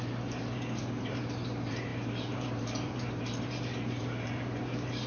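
Three Yorkshire terrier puppies lapping and licking a soft snack from a small bowl: faint, irregular wet smacks and clicks over a steady low hum.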